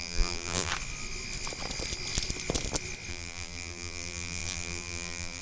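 Night insects chirring in a steady high drone, with a few scattered clicks and knocks from the cast net and the sticks caught in it being handled.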